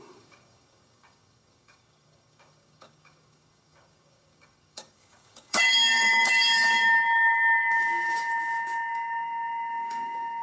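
1920s chrome-plated Chelsea automatic ship's bell struck twice in quick succession by its solenoid-driven striker, sounding two bells for 5 o'clock. The bell rings on with a bright, slowly fading tone, then cuts off suddenly.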